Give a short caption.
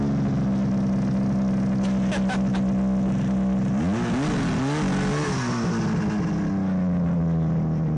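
Ski-Doo MX Z snowmobile engine running close by, settling to a steady pitch.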